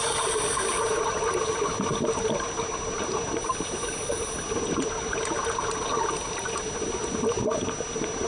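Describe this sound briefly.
Scuba divers breathing underwater through open-circuit regulators.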